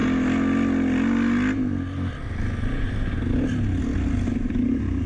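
Dirt bike engine running as the bike rides across sand. For about two seconds the revs hold steady and rise a little, then they fall away and the engine runs on rougher and less steady at lower revs.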